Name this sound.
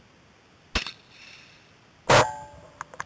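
shotgun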